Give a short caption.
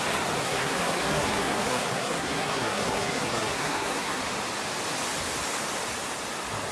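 Ocean surf breaking and washing up a sandy beach.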